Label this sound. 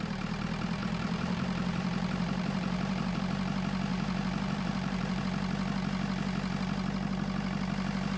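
diesel engine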